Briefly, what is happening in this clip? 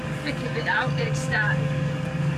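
Tractor engine running steadily, heard from inside the cab.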